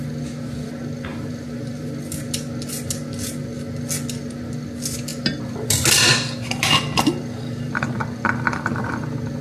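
KitchenAid food scissors snipping with light clicks over a steady low hum, then a louder clatter of dishes against a stainless steel pan about five and a half seconds in, followed by a few smaller knocks.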